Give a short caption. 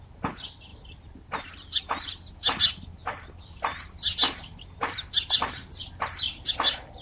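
A hen and her young chicks calling quietly.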